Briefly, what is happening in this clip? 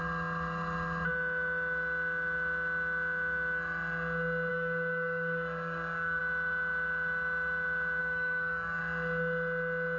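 CNC vertical machining center side-milling a 6061 aluminum block with a new three-flute carbide end mill, half an inch deep and 0.02 inch wide at 1280 sfm. It makes a steady high-pitched cutting whine over a lower hum.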